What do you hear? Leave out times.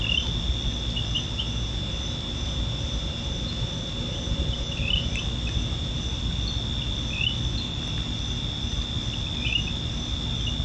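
Night insects, mostly crickets, trilling in a continuous high chorus, with scattered short chirps on top.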